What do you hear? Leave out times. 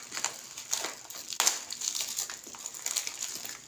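Crumpled packing wrap crinkling and rustling as it is pulled by hand off a potted plant and balled up. The crackles come irregularly.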